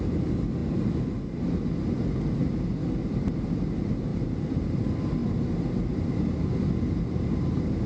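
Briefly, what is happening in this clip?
Boeing 757-300 jetliner cabin noise on final approach: a steady roar of the engines and rushing air, heavy in the low range, with a faint high steady whine.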